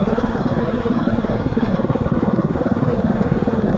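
Motorcycle engine running steadily while the bike is ridden along a dirt track: an even, rapid throb of firing pulses that holds the same speed throughout.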